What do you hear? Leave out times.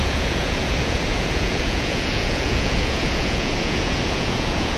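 Steady, unbroken rushing of water, even and unchanging throughout.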